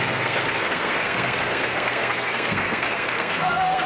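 Theatre audience applauding, a dense steady clapping. Near the end a man's flamenco singing voice comes in over the applause.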